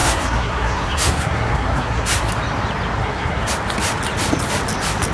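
Blue-fronted Amazon parrot flapping and shaking its wet wings: a few single feather-rustling flaps spaced about a second apart, then a fast run of flaps from about three and a half seconds in, over a steady hiss.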